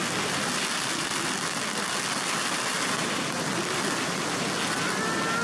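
Steady hiss of outdoor background noise, with a faint, short whistled note about four and a half seconds in.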